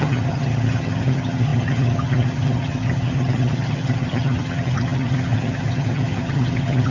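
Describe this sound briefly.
Chicken thighs frying in hot oil: a steady sizzle with scattered small crackles and pops. A steady low hum runs underneath.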